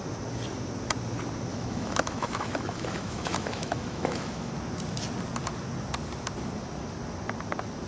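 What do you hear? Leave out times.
Hair-cutting scissors snipping through thick hair in scattered sharp clicks.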